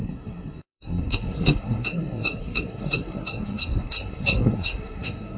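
A small bird calling a rapid, even series of short high notes, about three a second, over low wind rumble on the microphone. The audio drops out briefly about half a second in.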